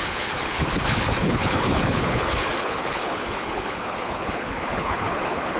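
Strong gusty wind buffeting the microphone, heaviest about one to two and a half seconds in, over the steady roar of a Boeing 737-800 jet airliner's engines on landing approach.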